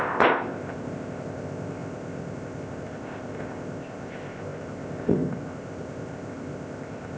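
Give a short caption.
A large black board is handled and set up on a folding table, with a few knocks and thumps.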